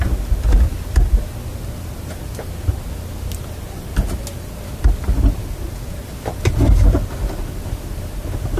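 Handling noise as a wooden panel and the amplifier panel are worked loose and lifted out of a wooden record-player cabinet: scattered knocks, clicks and low thumps, loudest about half a second in and again about four and a half and six and a half seconds in.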